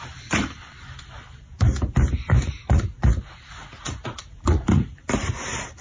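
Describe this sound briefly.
Rag rubbing over the inked linoleum block.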